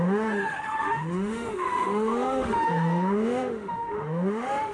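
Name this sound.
sports car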